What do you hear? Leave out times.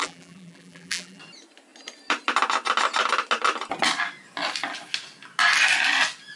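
Screwdriver taking small screws out of a mini lathe's metal saddle: a string of irregular clicks, scrapes and rubbing, with small metal screws clinking onto the wooden workbench.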